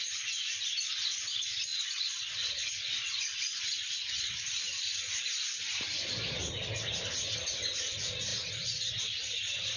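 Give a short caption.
A flock of budgerigars chattering and warbling continuously in a dense, high-pitched chorus.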